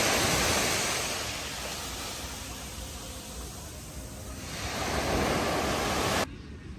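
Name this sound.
waves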